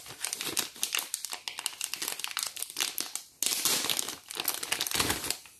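Thin clear plastic packaging bag crinkling and rustling as a plastic toy roof piece is worked out of it, the crackling stopping shortly before the end.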